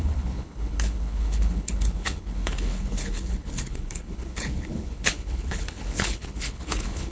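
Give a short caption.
Scissors snipping through paper in irregular cuts, with paper rustling and handling noises between the snips.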